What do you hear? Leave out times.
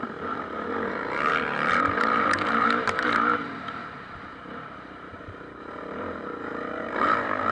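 Motocross bikes racing on a dirt track.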